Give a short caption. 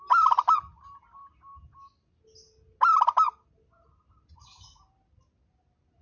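Zebra dove (local perkutut) cooing.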